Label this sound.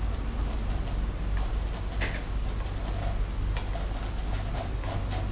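paintbrush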